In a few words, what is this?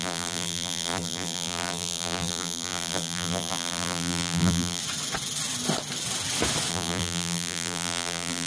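insects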